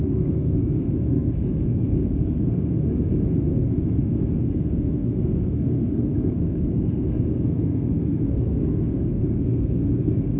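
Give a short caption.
Steady low roar inside a jet airliner's cabin in flight: engine and airflow noise heard from a window seat over the wing, unchanging throughout.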